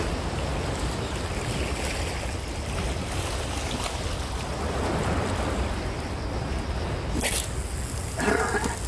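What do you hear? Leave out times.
Steady wind and wave noise on a rocky seashore.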